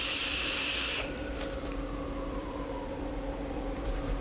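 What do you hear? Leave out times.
A long draw on a dual-coil rebuildable dripping atomizer on a box mod set to 30 watts.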